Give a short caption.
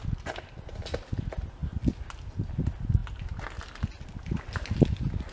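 Footsteps crunching on gravel, with gusts of wind buffeting the microphone in uneven surges.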